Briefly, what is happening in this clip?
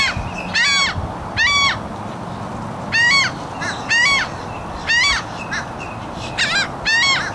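A flock of laughing gulls calling almost without pause, many short nasal calls overlapping.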